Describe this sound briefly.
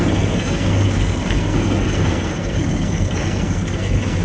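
Gondola lift cabin running down its cable, heard from inside the cabin as a steady low hum with a rumbling noise over it.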